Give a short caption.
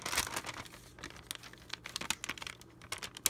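Vintage paper documents rustling and crinkling as they are handled, unfolded and turned. The sound comes in irregular bursts with short pauses between them.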